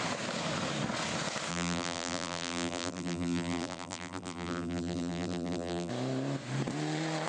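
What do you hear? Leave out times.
Mitsubishi Lancer Evolution rally cars' turbocharged four-cylinder engines at full throttle, revving up through the gears in repeated rising pulls that drop back at each shift.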